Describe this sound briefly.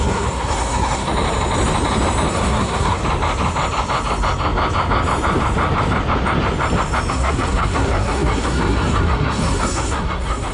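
Steam locomotive running under way: rapid, even chuffing over a steady rumble and hiss.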